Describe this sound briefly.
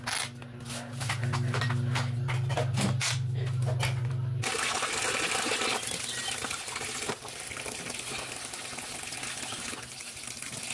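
Water running from a tap into a concrete laundry sink while clothes are handled in it, with a few scattered knocks.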